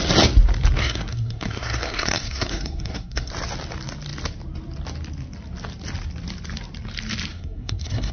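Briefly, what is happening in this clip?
Clear plastic sleeve crinkling and rustling as it is handled around a hardbound book, in an irregular run of crackles.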